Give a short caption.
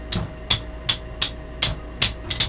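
Two Beyblade tops, Salamander Ifrit and Orochi Leviathan, clashing as they spin in a plastic stadium.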